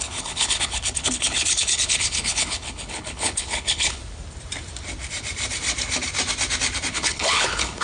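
Hand scraper scraping old gasket residue off the flange of a Ford Model A rear axle housing, in quick repeated strokes with a short pause about three and a half seconds in. A brief louder sound comes near the end.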